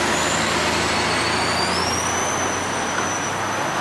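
A city bus passing close by: engine hum and road noise, with a high whine that rises in pitch about halfway through.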